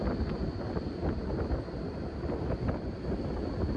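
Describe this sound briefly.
Passenger train running on the rails: a steady rumble and rattle.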